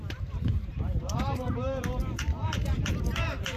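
Football players shouting and calling to each other across the pitch, with a loud low rumble of wind on the microphone and a few sharp clicks.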